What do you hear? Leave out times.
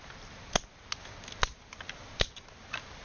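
Dry twigs snapping and clicking as they are broken and laid on a pile by hand.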